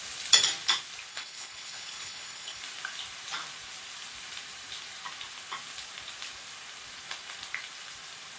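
Freshly added chopped onions sizzling in hot oil in a pot, a steady hiss with scattered crackles and pops. A couple of louder sharp clicks come about half a second to a second in.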